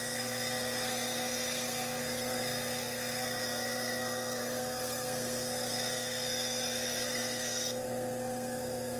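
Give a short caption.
Cement-mixer motor running steadily, belt-driving a sanding disc, while a steel spindle gouge is sharpened against the 120-grit sandpaper on the disc with a hissing grind.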